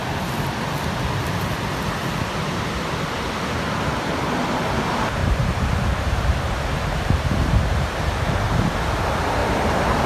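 Wind buffeting the microphone in gusts, with surf breaking on the beach behind.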